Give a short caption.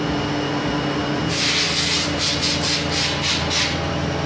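Hardinge Conquest T42 CNC lathe running under program.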